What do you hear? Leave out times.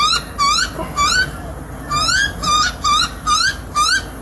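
Juvenile butcherbird begging for food.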